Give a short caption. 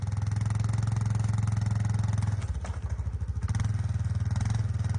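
Four-wheeler (ATV) engine running steadily at low speed as the quad is driven slowly into position, its note shifting a couple of times.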